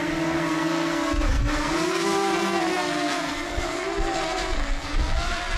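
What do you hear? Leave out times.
DJI Mini 2 SE quadcopter's propellers buzzing steadily, the pitch wavering up and down as the drone manoeuvres.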